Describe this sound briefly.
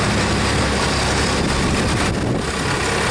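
Massey Ferguson tractor engine running steadily as the tractor works a yard scraper over the concrete clamp floor, under a loud, even rushing noise.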